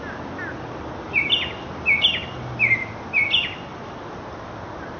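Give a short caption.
A songbird calling over and over.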